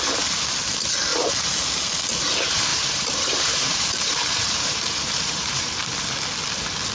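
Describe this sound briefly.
A potato and meat curry sizzling in a steel kadai while a metal spatula stirs and scrapes it.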